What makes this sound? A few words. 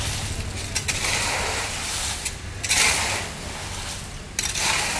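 concrete mixer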